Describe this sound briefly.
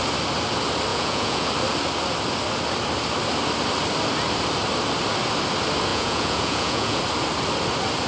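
Loud, steady rush of water from a surf-simulator sheet wave: pumped water shooting in a thin, fast sheet up a sloped ride surface, unchanging throughout.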